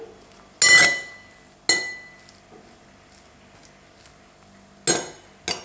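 Metal spoon clinking against a ceramic bowl while stirring cooked egg noodles: four sharp clinks, the first about half a second in and the loudest. The first two ring briefly, and the last two come close together near the end.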